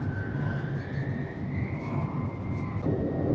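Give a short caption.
Running noise of a Tokaido Shinkansen bullet train heard in the vestibule between cars.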